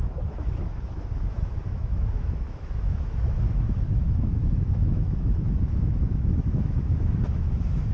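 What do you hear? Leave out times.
Wind buffeting the camera's microphone in a heavy, steady low rumble, over the hiss of fast-flowing river water around a canoe.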